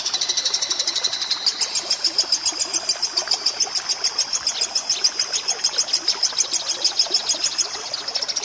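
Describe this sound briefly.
Songbird singing continuously.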